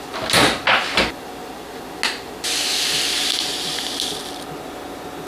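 A few knocks and one sharp click of kitchen things being handled, then a soft hiss lasting about two seconds as instant apple cider powder pours from a packet into a ceramic mug.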